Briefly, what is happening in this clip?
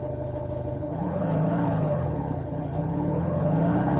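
Homemade optical engine-sound simulator, a steel plate set vibrating to imitate a Subaru EJ20 boxer four with equal-length exhaust, being revved by hand.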